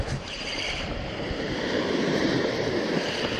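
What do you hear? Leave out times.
Small waves washing onto a sandy beach with wind buffeting the microphone, while a spinning reel is cranked in short spells to gain line on a hooked fish.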